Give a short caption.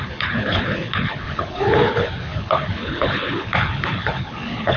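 Plastic spatula stirring aloe vera gel sanitizer mixture in a small plastic bowl, tapping and clicking lightly against the bowl's side.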